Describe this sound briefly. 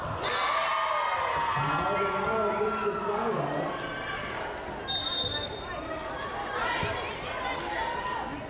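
Volleyball being played in a reverberant gym: ball hits and bounces on the court among many overlapping voices of players and spectators.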